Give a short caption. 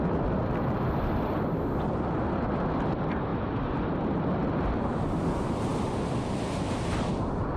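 Loud, steady rush of whitewater rapids at a high dam-release flow, heard from a kayak running through them, with water and wind buffeting the camera microphone.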